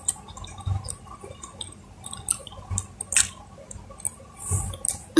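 Close-up mouth sounds of someone chewing food: soft wet clicks and smacks, scattered irregularly a few times a second, with faint low thuds.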